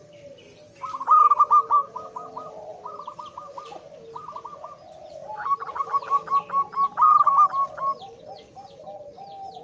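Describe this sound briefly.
Male zebra dove (perkutut) in breeding condition singing: a series of phrases of rapid, pulsing coos, some drawn out into long rattling trills, with short pauses between. Lower cooing runs underneath, with faint high chirps of small birds.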